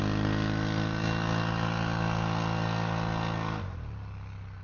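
Off-road side-by-side's engine held at high, steady revs, then fading out about four seconds in.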